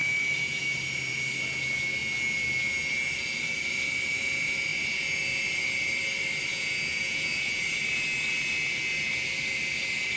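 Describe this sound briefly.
Angle grinder clamped in a lathe tool post, running steadily with a high whine as its abrasive disc grinds the seat face of a large diesel engine valve turning in the lathe: the valve is being refaced.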